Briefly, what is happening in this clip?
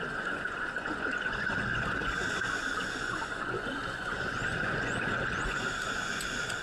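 Underwater sound from a camera housing on a dive.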